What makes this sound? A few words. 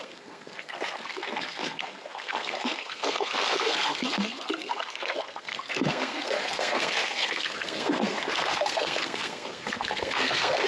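fish splashing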